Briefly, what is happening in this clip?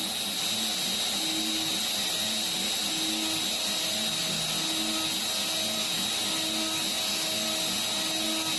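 Shapeoko CNC router's spindle running with a steady high whine while its bit cuts a truss rod slot in a wooden guitar neck.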